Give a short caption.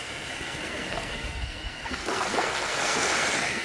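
Small waves lapping onto a shallow sandy shore.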